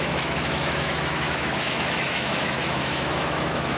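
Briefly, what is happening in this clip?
Engine of a tractor-loader backhoe running at a steady drone.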